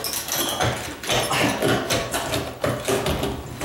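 Steel pry bar scraping and grinding against the rim of a cast iron sink and the crumbling mortar around it, in repeated uneven strokes with a few brief metallic squeaks, as the sink is worked loose from its setting.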